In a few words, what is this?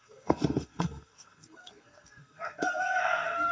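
rooster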